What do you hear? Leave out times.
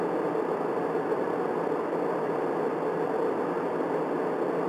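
Steady cabin noise of a jet airliner in flight: an even rushing hum of engines and airflow, heard from inside the cabin.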